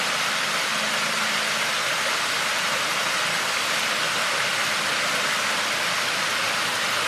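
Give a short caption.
Shallow river flowing over riffles: a steady, even rushing.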